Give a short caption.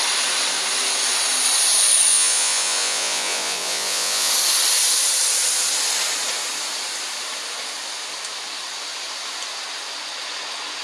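Diesel multiple-unit trains running, with a steady engine hum.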